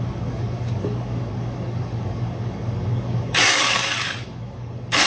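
Battery-powered Saker mini chainsaw run in two short bursts, each under a second with about a second between them. The chain spins to spread freshly applied chain oil along the bar.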